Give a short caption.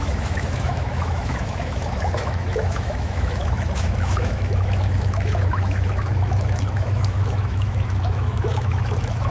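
Shallow stream running and trickling over rocks and gravel, a steady water sound with a constant low rumble beneath it.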